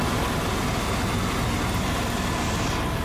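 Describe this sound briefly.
Helicopter engine and rotor running steadily, heard from inside the cabin in flight: a loud, even drone.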